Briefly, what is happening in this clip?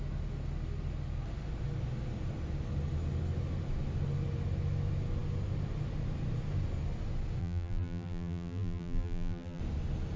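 New Flyer city bus heard from inside the passenger cabin while riding: a steady low engine and drivetrain drone that rises and falls as the bus speeds up and slows.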